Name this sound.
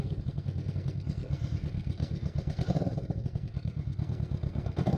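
motorcycle engine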